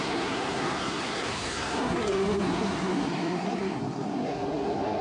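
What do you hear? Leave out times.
Two drag-racing cars' engines rumble at the starting line.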